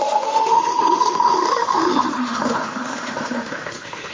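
Water running from a kitchen tap into a drinking glass, splashing as the glass fills, with a ringing tone that rises slightly in pitch. It fades toward the end.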